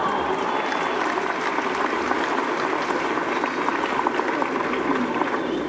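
Audience applauding: many hands clapping at once, steady throughout.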